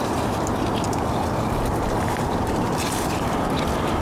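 Steady outdoor background hiss with a few faint small clicks as fig leaves and branches are handled and figs are picked by hand.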